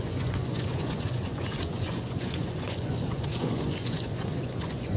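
Native pigs eating fresh madre de agua leaves off the ground, small crunching and snuffling clicks scattered over a steady outdoor hiss.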